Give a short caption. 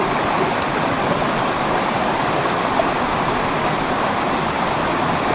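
Steady rush of a flowing limestone stream.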